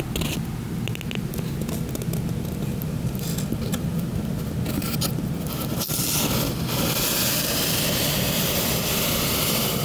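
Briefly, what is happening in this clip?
Handling noise from a handheld camera.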